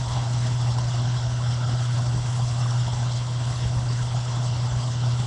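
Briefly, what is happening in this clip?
Tractor engine idling with a steady low hum.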